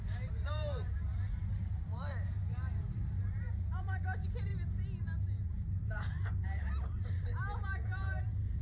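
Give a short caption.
People's voices chattering over a steady, loud low rumble.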